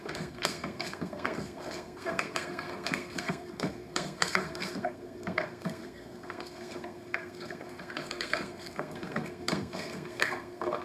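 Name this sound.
spoon stirring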